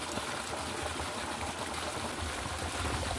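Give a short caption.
Water gushing steadily from a hose into a large pot of water, splashing, while small red onions are rinsed by hand.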